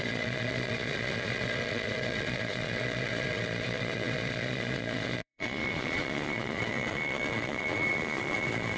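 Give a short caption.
Overhead silage feed conveyors running, a steady mechanical rumble with a high squeal and a low hum. The sound changes abruptly several times.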